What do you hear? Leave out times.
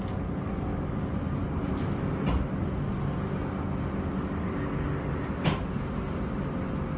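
Interior of a Transperth Bombardier and Downer Rail B-series electric multiple unit carriage running at speed: a steady rumble of wheels on rail under a constant electric hum.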